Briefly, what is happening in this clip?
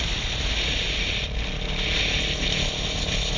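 Kawasaki Versys 650's parallel-twin engine running at a steady cruising speed, mixed with wind and road noise over the rider's helmet.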